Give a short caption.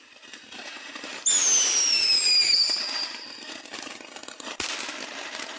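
A small ground firework fountain sprays sparks with a steady hiss.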